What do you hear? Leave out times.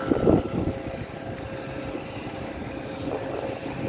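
Wind rumbling on the microphone outdoors, with a steady motor hum underneath and irregular knocks and bumps.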